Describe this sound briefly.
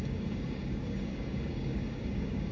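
Steady low rumble inside an Airbus A320's cabin as it taxis, with the engines running at an even, low power and a few faint clicks.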